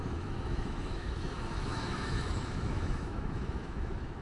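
Wind rumbling on the microphone of a moving motorcycle, over the bike's engine and road noise, with a brief rise in hiss about two seconds in.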